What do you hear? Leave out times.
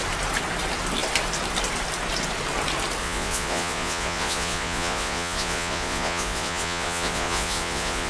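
Steady rain falling: a dense, even hiss of drops with scattered sharper drop ticks.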